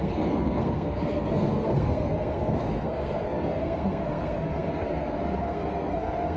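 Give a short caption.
Prague Metro Line A train, an M1 unit, accelerating.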